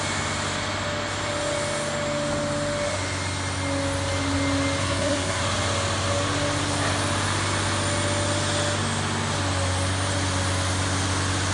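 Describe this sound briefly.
Caterpillar 385C L ME hydraulic excavator running, its diesel engine and hydraulics working as the boom and bucket are moved. A steady whine sits over the engine's deep hum, and the level swells and eases a little with the work.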